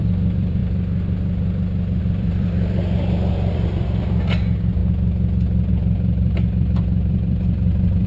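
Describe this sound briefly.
Toyota Prado 150 SWB diesel engine idling through a TaipanXP 3-inch aftermarket exhaust with a Vortex muffler and rear resonator, with wind buffeting the microphone.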